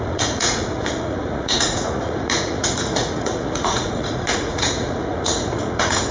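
Light, irregular clicks and ticks, two or three a second, from the thin metal rods of a hanging kinetic sculpture tapping against one another as they swing, over a faint steady hum.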